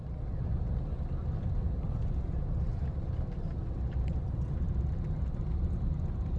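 Steady low rumble of a coach bus driving along a road, heard from inside the passenger cabin.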